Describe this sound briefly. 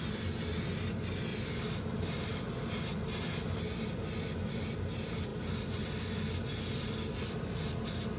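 Airbrush spraying paint with a loud, steady hiss over a low hum.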